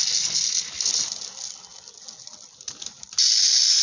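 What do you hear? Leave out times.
Dry basmati rice grains poured into stainless steel vessels, a rushing, hissing rattle. It comes in two pours.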